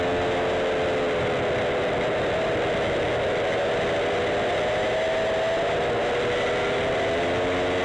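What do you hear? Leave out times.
Small gas engine of a Go-Ped stand-up scooter running under way, its pitch drifting up and down with the throttle. A steady rushing noise runs underneath.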